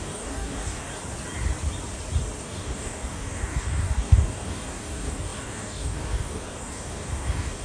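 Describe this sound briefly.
Outdoor ambience through an open window: a steady hiss and an irregular low rumble, with faint distant bird calls now and then.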